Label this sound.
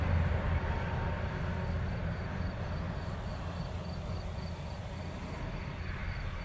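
model airplane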